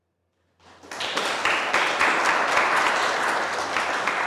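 Audience applauding, starting about a second in and holding steady through the rest.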